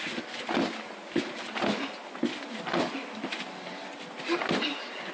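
Fists punching a padded strike shield, a run of sharp slaps roughly every half second, with a slightly longer gap near the end.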